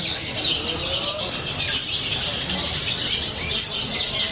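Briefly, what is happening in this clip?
Dense chorus of caged songbirds, long-tailed shrikes (cendet) among them, singing all at once in contest: a steady, unbroken stream of rapid high chirps and trills from many birds.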